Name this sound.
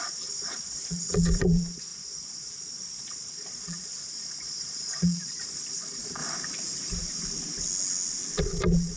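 fish feeding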